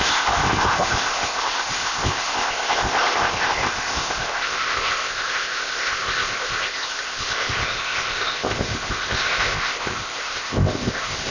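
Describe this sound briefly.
Water rushing and spraying steadily around an empty bowl-shaped water slide, fed by jets at its rim: a continuous hiss.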